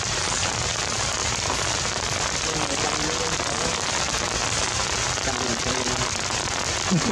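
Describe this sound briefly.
Rain falling steadily, an even crackling hiss.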